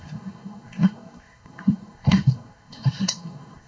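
A handful of faint, irregular clicks, about five in four seconds, in an otherwise quiet pause.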